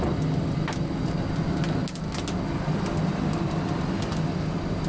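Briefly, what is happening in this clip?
Oak firewood fire crackling, with scattered sharp pops and snaps over a steady low hum.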